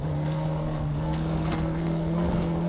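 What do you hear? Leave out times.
Rally car engine running hard at high revs, heard from inside the car.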